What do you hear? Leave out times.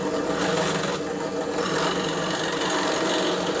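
Small metal window-handle parts knock and clatter as they are handled.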